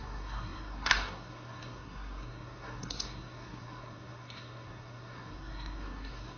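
A handful of sparse, sharp clicks from a computer mouse and keyboard over faint background hiss.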